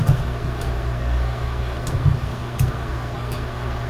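A few faint, scattered clicks of a computer mouse and keyboard, made while keyframes are copied and pasted in editing software, over a low room hum.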